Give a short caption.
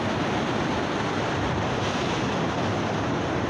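Sea surf breaking and washing against the foot of a rock cliff, a loud steady rush mixed with wind on the microphone.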